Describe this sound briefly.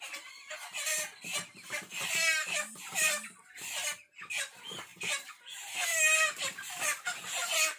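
Chickens clucking and squawking in alarm as one is caught by hand.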